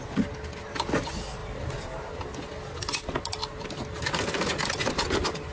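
Metal clicking and clinking of a T-handle wrench working the bolts on top of a submersible sewage pump, in quick clusters about halfway through and later on. Near the end comes a sharp metallic clang that rings briefly.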